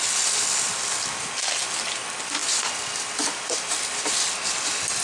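Twine being wrapped around the neck of a plastic kitty-litter jug: light rustling and scraping of the line on the plastic, with a few sharp clicks and taps, about 1.5, 2.5 and 3.5 seconds in.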